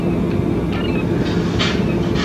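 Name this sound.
ambient drone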